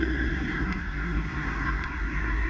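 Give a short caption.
GAZ-53 truck's engine at full rally pace, heard from inside the cab.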